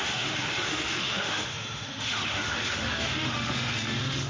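Bedsheet being shaken out and spread over a bed, the cloth rustling and swishing in a steady hiss that breaks off briefly about two seconds in.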